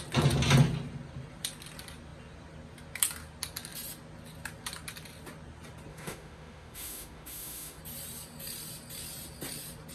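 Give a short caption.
Aerosol spray can spraying paint onto a wooden cabinet rail.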